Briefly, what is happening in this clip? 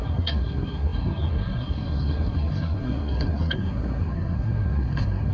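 Cats eating dry kibble: a handful of faint, sharp crunching clicks scattered over a low steady rumble.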